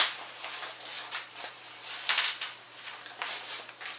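A clear plastic zippered project bag and cloth being handled, giving a run of short crinkling rustles. The sharpest crinkle, the loudest moment, comes just after the start, and more follow through the rest.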